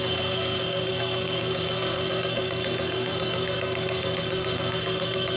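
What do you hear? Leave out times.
Fujitsu 3.5-inch IDE hard drive spinning: a steady whine and hum of the spindle motor with several held tones.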